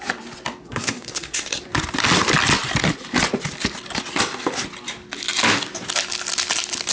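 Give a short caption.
Plastic wrap and foil packaging on a sealed box of baseball cards crinkling and tearing as it is unwrapped by hand, in a quick run of irregular rustles and short rips.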